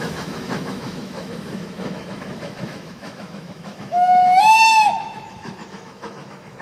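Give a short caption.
Steam-hauled train behind an LMS 4F 0-6-0 locomotive passing close by, its coaches' wheels clicking over the rail joints, the sound fading as the train draws away.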